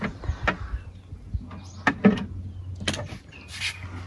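Scattered light knocks, clicks and a brief scrape from the wooden Flow Hive roof and its hardware being handled as the last roof screw goes in, over a faint steady low hum.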